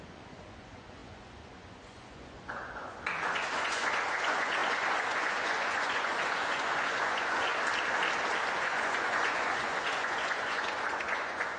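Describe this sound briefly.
Audience applauding.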